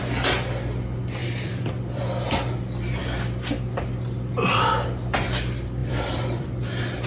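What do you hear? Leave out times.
A man breathing hard, gasping in and out in quick strokes, winded from doing burpees with push-ups. A steady low hum runs underneath.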